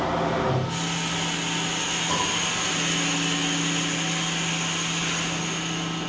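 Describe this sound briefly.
Haas VF-6SS vertical machining center's 15,000 RPM spindle running, with a steady hum throughout.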